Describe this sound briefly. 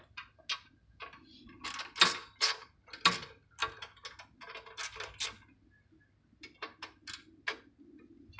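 Bolts being turned out of the metal recoil-starter shroud of a 212cc gasoline engine by hand and with a socket on an extension: bursts of metallic clicking and rattling, with short pauses between them.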